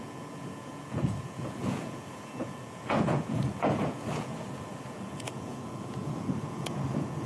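Riding inside a moving vehicle: steady engine and road noise, with a few loud knocks and rattles from the body, the loudest between about three and four seconds in.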